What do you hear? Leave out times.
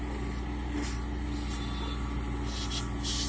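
Bobcat skid-steer loader's diesel engine running steadily at a constant pitch while it works a backhoe attachment in a drain.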